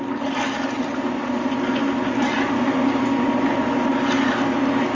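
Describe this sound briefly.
Portable induction cooktop humming steadily under a pan of simmering curry.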